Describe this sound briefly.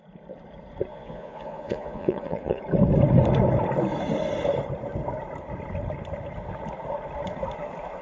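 Scuba diver's exhaled bubbles from the regulator, heard underwater.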